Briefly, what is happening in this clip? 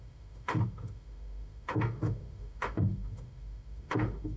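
Fingertip presses on a flat 4x4 membrane keypad lying on a table.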